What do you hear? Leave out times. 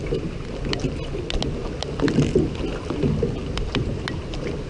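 Choppy lake water lapping against a wooden dock and a moored boat's hull.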